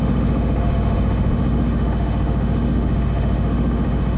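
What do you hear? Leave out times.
A steady mechanical drone from an engine or motor, with a few light metallic clicks and clinks as a screwdriver works on a small outboard motor's carburettor linkage.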